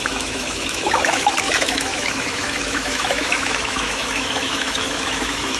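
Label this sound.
stream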